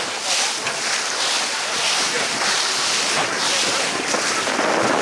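Wind buffeting the microphone over the rush and splash of sea water along the hull of a boat under way, coming in repeated surges.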